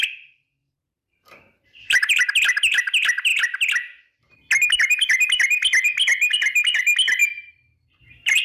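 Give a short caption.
Yellow-vented bulbul (trucukan) singing a long run of rapid, chattering phrases.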